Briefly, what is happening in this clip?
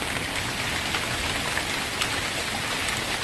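Steady rain falling on a wet street and lawn.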